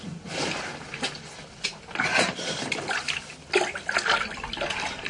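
Dirty water splashing and sloshing in a toilet bowl as a man climbs onto the toilet and plunges his head and arm into it, in irregular bursts that grow louder about two seconds in.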